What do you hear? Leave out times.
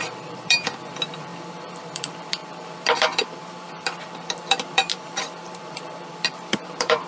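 Wooden spoon knocking and scraping against earthenware güveç dishes and a pan as a chunky stew is spooned in: scattered, irregular light taps and clicks, a few of them louder.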